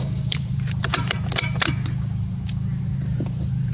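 A sharp crack right at the start, then a run of lighter metallic clicks and clacks over the next two seconds and one more near the end: a Marlin XT-22 bolt-action .22 rifle being handled and its bolt worked between shots. A steady low hum runs underneath.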